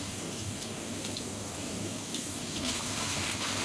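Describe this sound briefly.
Water poured from a plastic bucket into a plastic tub.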